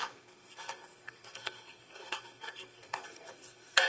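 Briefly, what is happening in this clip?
Light metallic clinks, taps and rubbing from an aluminium engine side cover and hand tools being handled.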